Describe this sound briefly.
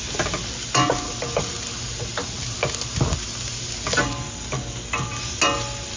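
Food sizzling in a hot pan while a utensil stirs it, with repeated clinks and scrapes against the pan.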